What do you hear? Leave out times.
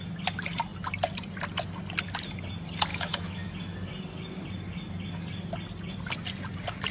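Water in a stone basin being pawed and splashed by a puppy: irregular small splashes and drips over a steady low hum.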